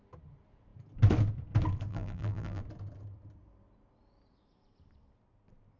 Sound effects > Other mechanisms, engines, machines
City's recessed bin - 250607 06h35 Albi
Subject : Recoding a bin that's mostly in the floor from Albi. Date YMD : 2025 06 07 (Saturday). Early morning. Time = 06h35. Location : Albi 81000 Tarn Occitanie France. Hardware : Tascam FR-AV2, Rode NT5 with WS8 windshield. Had a pouch with the recorder, cables up my sleeve and mic in hand. Weather : Grey sky. Little to no wind, comfy temperature. Processing : Trimmed in Audacity. Other edits like filter, denoise etc… In the sound’s metadata. Notes : An early morning sound exploration trip. I heard a traffic light button a few days earlier and wanted to record it at a calmer time.
2025, 81000, Albi, bin, City, clang, closing, Early, Early-morning, France, FR-AV2, hand-held, handheld, lid, Mono, morning, NT5, Occitanie, opening, Outdoor, Rode, Saturday, Single-mic-mono, Tarn, Tascam, urbain, Wind-cover, WS8